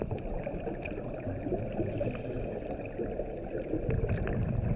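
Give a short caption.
A scuba diver breathing through a regulator underwater, heard through the camera housing. Each breath gives a short hiss on the inhale.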